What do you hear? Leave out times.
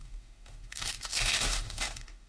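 Foil trading-card pack being torn open by hand.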